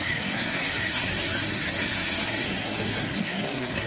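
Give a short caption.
Norfolk Southern manifest freight train's cars rolling past on the rails, a loud, steady noise throughout.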